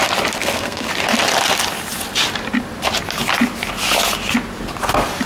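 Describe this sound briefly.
Paper rustling and crinkling as printed booklets and loose sheets are handled, laid out and leafed through on a wooden tabletop, in uneven bursts with a few sharp knocks.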